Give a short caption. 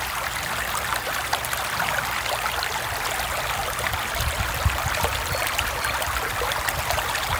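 Steady trickling and splashing of circulating water in a home fish tank, with a fine crackle throughout.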